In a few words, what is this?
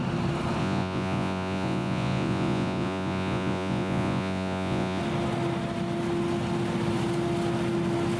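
forage harvester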